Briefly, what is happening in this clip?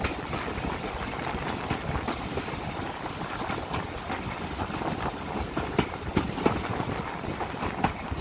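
BR Standard Class 4 4-6-0 steam locomotive 75014 Braveheart and its train running along the line, heard from aboard the train: a steady rumble of wheels on rail with frequent irregular clicks and knocks.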